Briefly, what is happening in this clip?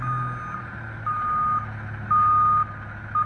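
Loadmaster rear-loader garbage truck.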